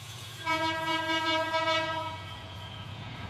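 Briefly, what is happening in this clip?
GM GT22 diesel locomotive approaching.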